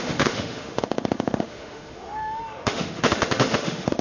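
Aerial fireworks bursting overhead in rapid strings of sharp bangs and crackles, three runs in all. There is a short rising-and-falling whistle about two seconds in.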